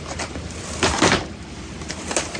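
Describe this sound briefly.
Rigid clear plastic blister packs of cross-stitch kits being handled and set down.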